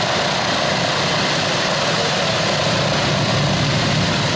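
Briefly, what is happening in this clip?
Boeing B-17 Flying Fortress's four Wright R-1820 Cyclone radial engines running with propellers turning as the bomber taxis past.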